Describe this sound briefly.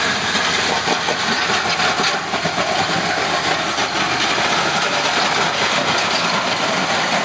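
Plow truck's engine running while its front plow blade scrapes and pushes dirt, a steady loud hissing rush over a low engine note.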